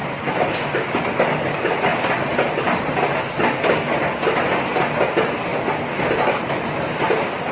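Lemon-lime soda sauce with onion and garlic bubbling and sizzling hard in a frying pan around a whole fried chicken: a dense, steady crackle.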